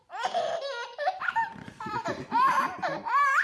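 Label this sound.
baby laughter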